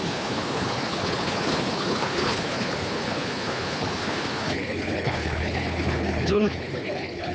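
A swollen, muddy mountain river rushing over boulders in a steady roar. About four and a half seconds in it drops away and a low steady hum takes over, with faint voices.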